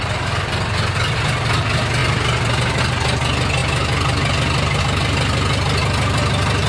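Boom lift's engine running steadily after a jump-start from a pickup truck, with a strong low hum.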